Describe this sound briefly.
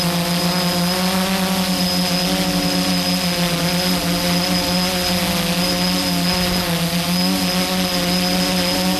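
Blade 350 QX2 quadcopter's four brushless motors and propellers buzzing steadily in flight, heard close from on board, the pitch wavering slightly as the motors adjust speed.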